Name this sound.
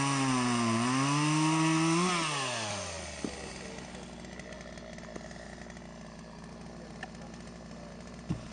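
chainsaw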